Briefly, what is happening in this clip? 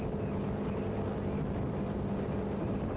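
Motorboat engine running steadily under way, a constant hum with wind on the microphone.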